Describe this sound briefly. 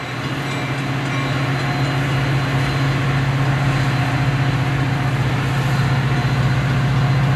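Train passing, its diesel locomotive running with a steady low drone over a broad rumble that grows slowly louder.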